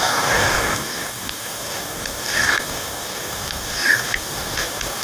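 Steel knife blade being stroked and tapped against a hard sharpening stone: a soft scrape at first, then six or so short, sharp clicks and brief scrapes at uneven intervals, the loudest near the middle.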